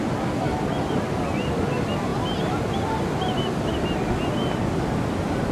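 Water rushing steadily down a water ride's drop chute, a constant even rush of falling water. Faint short high chirps are heard through the middle.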